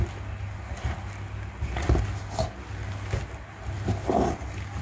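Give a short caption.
Wooden spoon mixing a crumbly flour-and-dhal dough in a stainless steel bowl: faint, irregular knocks and scrapes of the spoon against the metal.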